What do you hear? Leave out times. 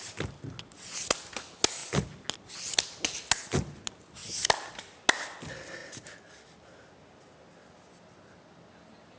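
Bare hands and feet slapping, tapping and thudding on a stage floor mat during an acrobatic floor routine.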